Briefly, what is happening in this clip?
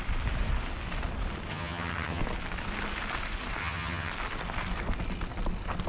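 Mountain bike tyres rolling and crackling over a dry dirt and rock trail, with wind rumbling on the bike-mounted microphone.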